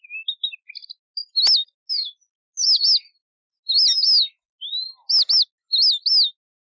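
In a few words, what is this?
finch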